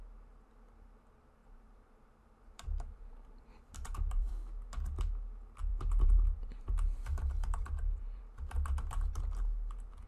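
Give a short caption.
Typing on a computer keyboard in irregular bursts of key clicks, with low thuds carried with the keystrokes and a few short pauses between bursts.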